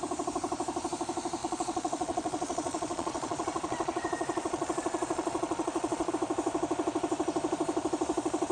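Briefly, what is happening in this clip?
Air compressor running steadily under the hiss of an air spray gun spraying a finish coat.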